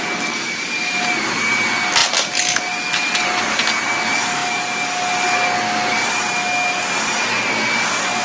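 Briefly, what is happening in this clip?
Vacuum cleaner running steadily with a high motor whine as it sucks up crunchy grit, which crackles and rattles through it in several short spells.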